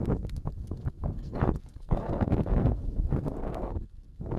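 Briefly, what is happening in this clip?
A mountain bike descending a rough grassy dirt trail: the frame and camera mount rattle and knock irregularly over bumps, with the tyres rumbling on the ground.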